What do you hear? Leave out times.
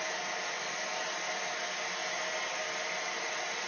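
Water rushing steadily from a water crane's hose into a steam locomotive's tender tank while it takes on water.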